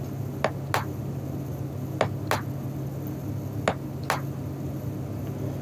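Computer mouse button clicking faintly, three times a press followed by a release about a third of a second later, as line segments are drawn with a click-and-drag.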